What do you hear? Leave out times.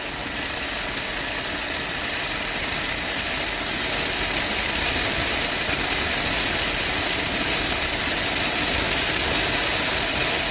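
Motorcycle running along a road, its engine blended with the rush of wind over the microphone as a steady noise, growing gradually louder over the first two-thirds.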